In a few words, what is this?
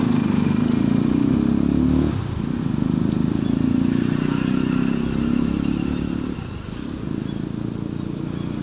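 vehicle engine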